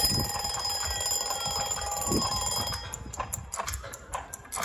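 A slow siren wail sliding up and down, with a held high ringing tone that cuts off about three seconds in and scattered sharp percussion hits.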